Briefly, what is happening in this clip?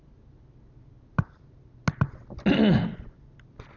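Computer mouse clicking.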